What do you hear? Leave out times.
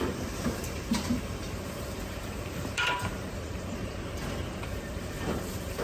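Metal kitchenware clinking: a wok and utensils knocked lightly now and then.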